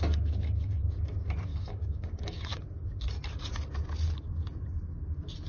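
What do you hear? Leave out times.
Pliers and fingers working on a skid steer's backup alarm wiring, an irregular run of small metal clicks and scrapes as the tool grips the terminal nut and knocks against the bracket. A low rumble comes and goes underneath.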